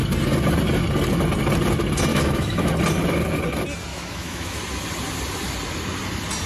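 Rumbling noise of a glider's aerotow takeoff roll heard from inside its cockpit. It drops suddenly about four seconds in to a steadier, quieter rush of airflow as the glider flies under tow.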